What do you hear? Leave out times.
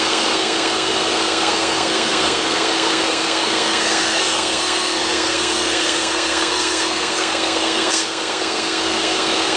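A shop vacuum hooked to a jobsite table saw's dust port and the saw running with no wood being cut: a steady drone with one held tone.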